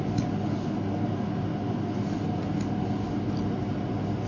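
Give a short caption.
Steady low hum in a small room, with a few faint soft ticks of trading cards being slid off a stack in the hand.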